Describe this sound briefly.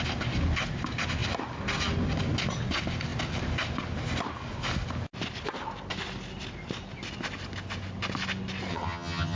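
Tennis balls struck with rackets in a practice rally.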